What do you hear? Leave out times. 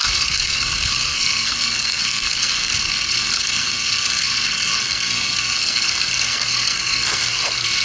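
Battery-powered Thomas toy engine's electric motor and gears whirring with a steady high whine as it runs on plastic track.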